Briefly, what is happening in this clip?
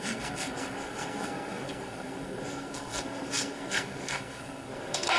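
Small kitchen knife cutting and scraping through the seed cavity of a pumpkin on a plastic cutting board.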